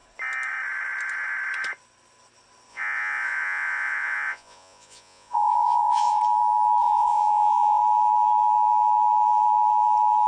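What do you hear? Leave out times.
Emergency Alert System SAME header.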